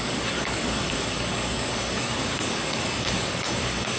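Solo Stove wood-gas camp stove burning wood pellets with open flames: a steady hiss of fire with scattered sharp crackles and pops.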